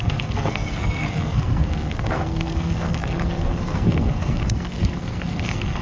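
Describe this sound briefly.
Wind rushing over the microphone and tyres crackling over loose gravel as an e-bike rolls along a dirt road. A faint steady hum comes and goes.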